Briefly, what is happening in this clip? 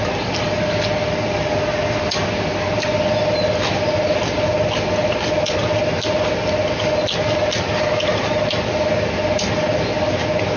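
Close-up eating sounds of rice eaten by hand: wet chewing and smacking, with sharp clicks scattered irregularly throughout, over a steady hum.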